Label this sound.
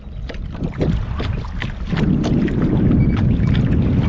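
wind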